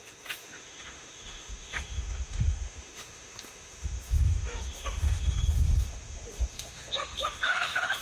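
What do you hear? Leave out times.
Chickens clucking.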